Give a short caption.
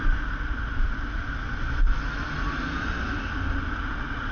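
Steady road and wind noise of a bicycle ride.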